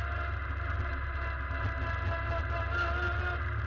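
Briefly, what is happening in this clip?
Competition car's engine running at low revs while the car rolls slowly, a steady low drone heard from inside the stripped, roll-caged cabin.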